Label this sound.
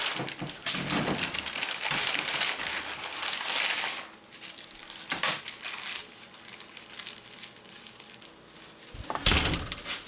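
paper bag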